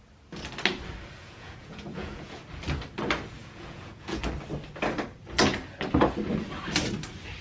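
Handling of a large aluminium Rimowa suitcase as it is hauled out of its cloth dust bag and paper shopping bag: rustling fabric and paper with irregular knocks and scrapes of the case. The handling starts about half a second in.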